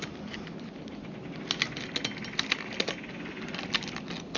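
Irregular sharp clicks and light metallic clinks from steel ladder-stand hardware and strap fittings being handled, several coming in quick pairs.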